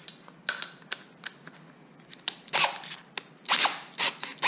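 A few light clicks of handling, then a cordless drill's keyless chuck ratcheting in three short rasps as it is twisted tight by hand on the adapter's shank.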